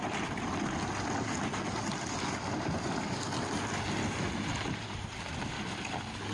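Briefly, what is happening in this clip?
Plastic pickup-truck bed liner dragged as a sled over gravel and dirt behind a pickup, a continuous scraping, with the truck's engine running low underneath.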